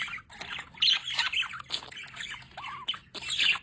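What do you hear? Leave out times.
Budgerigars chattering.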